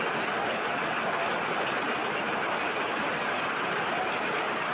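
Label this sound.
rain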